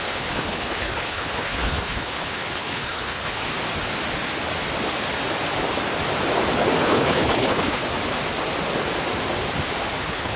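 Steady rushing of surf washing against concrete tetrapod breakwater blocks, with one louder wave surge about six seconds in.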